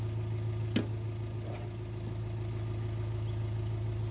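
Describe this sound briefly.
Narrowboat's diesel engine running steadily at low canal speed, an even drone with a strong low hum.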